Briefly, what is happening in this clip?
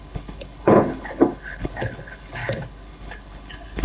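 A few separate knocks and taps of a ceramic bowl and an electric hand mixer against a ceramic mixing bowl.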